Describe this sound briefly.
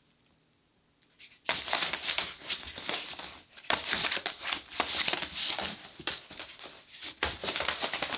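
A Corgi shaking and tearing apart an empty cardboard cereal box to get at a treat inside: a dense run of crackling, crunching and ripping cardboard.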